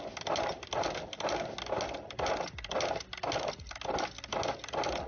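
1992 Suzuki RM125 two-stroke engine being kicked over without starting: a loud, even rhythm of mechanical bursts about twice a second that stops suddenly at the end. Weak spark is keeping it from firing.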